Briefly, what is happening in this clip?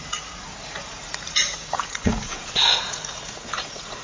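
Mostly quiet with scattered faint clicks and small knocks as a plastic water bottle is handled and drunk from.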